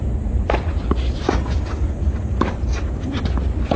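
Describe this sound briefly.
Tennis ball being struck by rackets and bouncing during a doubles rally.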